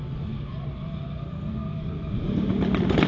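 Low engine rumble of a car that grows louder over the last second or so, with a burst of sharp crackles near the end.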